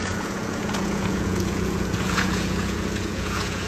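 A vehicle engine idling, a steady low hum, with faint ticks and street noise over it.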